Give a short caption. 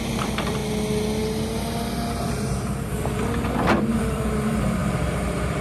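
Excavator's diesel engine running at high revs, its pitch dipping and rising as it works, with several sharp clanks and knocks on top.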